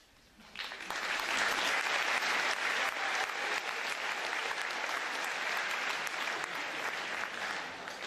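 Audience applauding: the clapping starts about a second in, holds steady, and dies away near the end.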